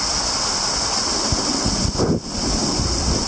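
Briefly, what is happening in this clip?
Small cliff waterfall splashing steadily onto the lake surface, a continuous rushing hiss, with wind buffeting the microphone.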